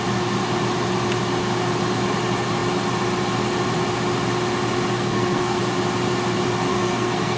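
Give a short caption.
T-fal air fryer running at 180°, its fan blowing a steady whoosh with a constant hum.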